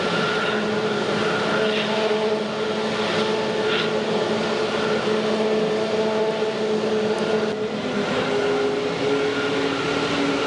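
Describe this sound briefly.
Airbus A321's turbofan engines running at low power, a steady rushing whine with several held tones.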